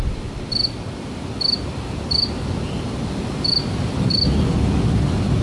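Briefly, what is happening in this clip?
Thunderstorm.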